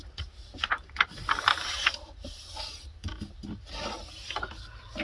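A sheet of paper being folded over and handled by hand: faint scattered rustles, small scrapes and light taps.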